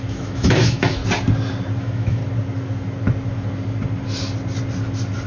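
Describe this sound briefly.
A small knife cutting into a head of iceberg lettuce on a plastic cutting board, with crisp crunching and tearing as the leaves are pulled apart, and scattered knocks of the knife and leaves against the board.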